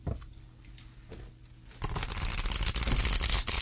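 A new tarot deck being riffle-shuffled by hand. The first two seconds are quiet handling, then halfway through comes a fast rattle of flicking cards, ending in a brief louder burst as the halves are bridged together.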